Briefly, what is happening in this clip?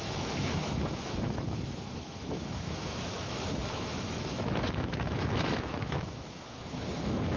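Violent storm wind and heavy rain blowing without a break, with wind buffeting the microphone.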